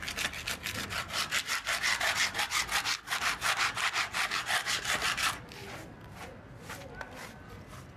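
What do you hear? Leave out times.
Metal scraper blade scraping loose plaster and grit off a concrete roof surface in rapid short strokes, coming in three long bursts with brief pauses between. In the last stretch the strokes turn lower and more rhythmic, as a wire brush scrubs the surface.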